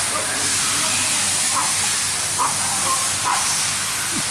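Steady high hiss of open-air background noise, with a few faint short high notes about a second apart.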